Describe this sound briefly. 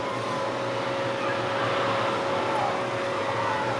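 Boat engine running steadily, a constant hum.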